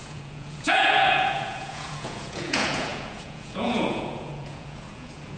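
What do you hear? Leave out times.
Two loud taekwondo kihap shouts from boys.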